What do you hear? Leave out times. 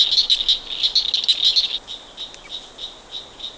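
Cricket frogs calling.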